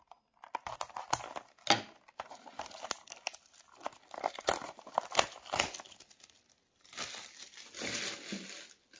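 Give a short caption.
A small cardboard Mini GT model-car box being opened by hand: irregular crinkling, tearing and clicking of the box and its plastic inner packaging, in uneven bursts as the diecast car is worked out.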